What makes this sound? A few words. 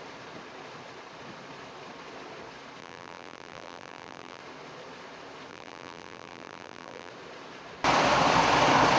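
water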